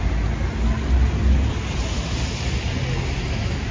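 Wind rumbling on the microphone over steady outdoor background noise, the rumble swelling about a second in, with a hiss joining about two seconds in.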